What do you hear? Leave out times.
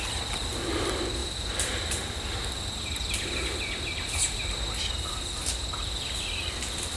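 Soft footsteps on pine-needle litter while walking through pine woods, over a steady high insect buzz.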